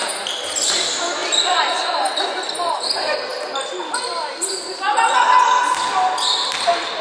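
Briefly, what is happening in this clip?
Basketball game sounds echoing in a large sports hall: the ball bouncing on the hardwood court, sneakers squeaking on the floor, and players calling out.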